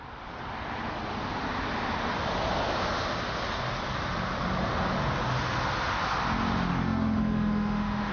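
Road traffic: a passing motor vehicle's tyre noise builds over the first couple of seconds, with an engine hum joining and loudest about seven seconds in.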